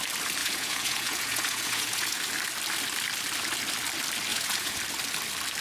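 Running water, a steady trickling and splashing.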